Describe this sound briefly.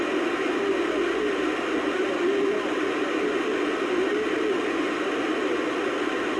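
CB radio receiver hissing with steady static on the band as it is monitored for skip, with faint wavering signals under the hiss and no clear voice coming through.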